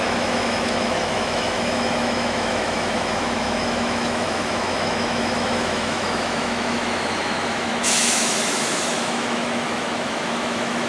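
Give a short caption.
Two EMD F40PH-2 diesel locomotives running under load as they pull a long passenger train slowly out of the station: a steady engine drone with a high whine that falls.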